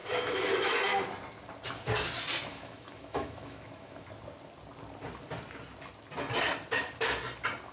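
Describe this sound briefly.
A kitchen utensil knocks and scrapes against an aluminium wok at scattered moments over a steady low background.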